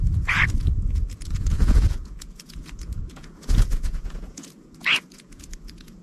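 European starlings at a seed pile in snow: wings fluttering close to the microphone, a short call about half a second in and another about five seconds in, and a run of quick pecking clicks at the seed in between.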